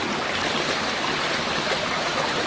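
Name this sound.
stream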